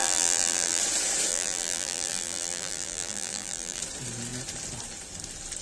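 Beaten egg mixture hitting hot oil in a kadhai and frying: a dense sizzle, strongest at first and slowly dying down as the egg sets.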